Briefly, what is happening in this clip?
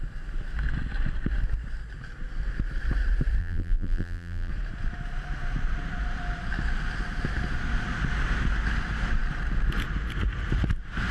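Snowboard base and edges scraping and hissing over packed snow as the rider goes down the run, with wind buffeting the helmet-mounted action camera's microphone.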